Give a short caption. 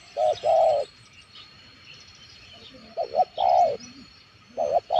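Spotted dove cooing.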